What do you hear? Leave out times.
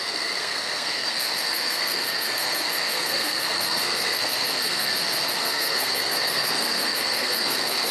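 A chorus of night insects, crickets, chirring steadily in a fast pulse.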